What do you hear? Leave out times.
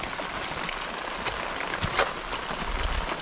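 Steady rain falling, with scattered sharper drops and drips standing out over the even hiss.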